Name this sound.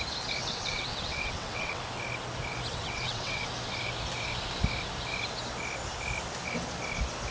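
insect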